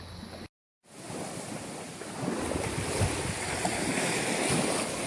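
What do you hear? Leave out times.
Small waves lapping on a sandy beach, with wind buffeting the microphone.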